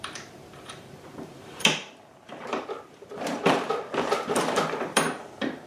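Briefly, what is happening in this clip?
Metal clicks and rattles of a single-stage reloading press and brass cartridge cases being handled.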